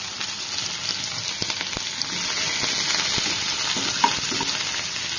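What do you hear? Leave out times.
Chopped shallots, chillies and garlic sizzling in hot oil in a non-stick wok as they are sautéed, stirred with a spatula that clicks and scrapes now and then. The sizzle starts suddenly as the vegetables go in and slowly dies down.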